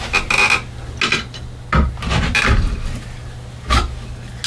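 Screwdriver and a flat metal scraper blade prying at a plastic electrical box in a drywall hole, making irregular clicks and short scrapes as the box is worked loose.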